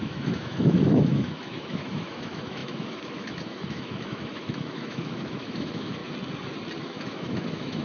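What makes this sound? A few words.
wind, rain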